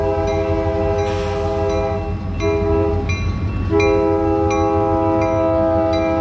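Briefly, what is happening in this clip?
Diesel freight train at a grade crossing.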